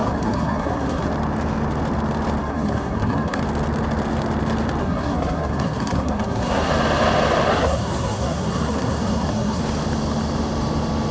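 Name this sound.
firework fountain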